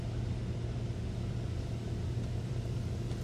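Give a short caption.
Steady low mechanical hum and rumble, even throughout.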